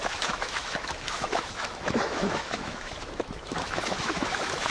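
Water splashing in the shallows with scattered knocks and bumps as a loaded inflatable boat is pulled up onto the shore.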